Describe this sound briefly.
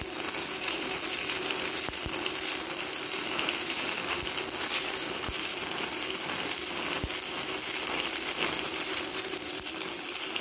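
Stick-welding arc of a 1/8-inch E6010 electrode laying a vertical-up root pass: a steady crackling sizzle with frequent sharp pops.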